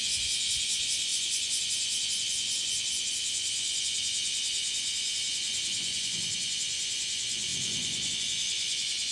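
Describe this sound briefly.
Chorus of bear cicadas (kumazemi) calling together.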